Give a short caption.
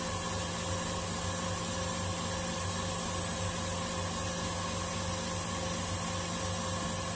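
Electric stand mixer running steadily at high speed, its wire whisk beating egg whites into an Italian meringue, a constant motor whir with several steady tones.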